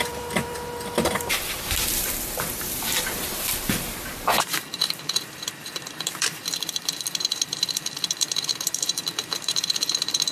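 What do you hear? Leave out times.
Workbench handling noises: scattered knocks, taps and metallic clinks of tools and material being handled, over a faint steady hum.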